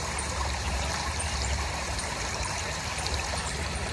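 Steady rush of creek water running, with a low rumble underneath.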